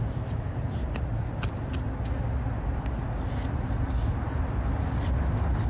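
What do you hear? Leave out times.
Knife shaving curls off a peeled wooden stick: a run of short, irregular scraping strokes.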